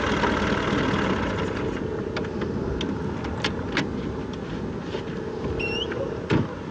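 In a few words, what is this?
car engine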